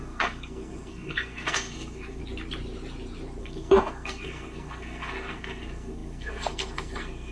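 Eating sounds: scattered clicks and taps of a plastic fork picking at fries in a paper tray, with wrapper handling and chewing, over a steady low hum. A sharp click about three and a half seconds in is the loudest, and a short sip through a straw comes near the end.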